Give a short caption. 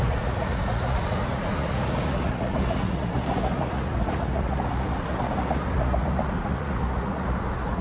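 Road traffic on a city street heard from a moving bicycle: a steady rumble of passing cars.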